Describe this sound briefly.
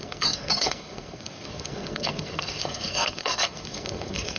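Wood fire crackling under a hanging iron pot, with a few metallic clinks and rattles of the pot and its iron lid.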